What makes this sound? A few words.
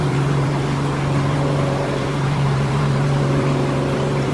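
engine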